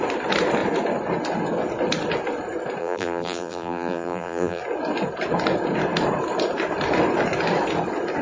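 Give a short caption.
Heavy rain pouring down onto pavement and a metal fence, a steady rushing hiss with many fine drop ticks.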